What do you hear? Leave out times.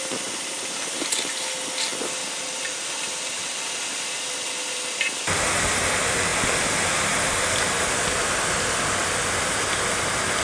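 Breadcrumb-coated bread fingers sizzling steadily in hot coconut oil in a nonstick pan.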